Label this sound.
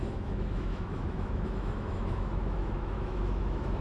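vending machine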